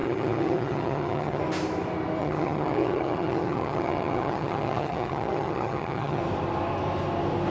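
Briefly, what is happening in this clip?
Bus engine running and road noise heard from inside the moving bus, a steady hum with a couple of sharp rattles.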